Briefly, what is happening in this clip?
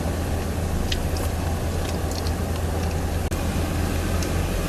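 Car driving along, with a steady low rumble of road and engine noise.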